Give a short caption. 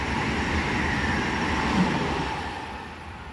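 Amtrak Acela Express trainset passing at speed: a loud, steady rush of wheels on rail and air, with a faint whine.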